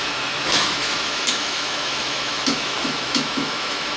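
Sharp metallic clicks of a wrench tightening a vise screw: two spread-out clicks, then four in quick succession about three seconds in, over a steady machine-shop hum.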